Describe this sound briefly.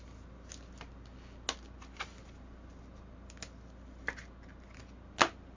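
Trading cards and their packaging being handled: scattered soft slides and taps of cards and short rustling, tearing and crinkling sounds of wrappers, separated by quiet gaps.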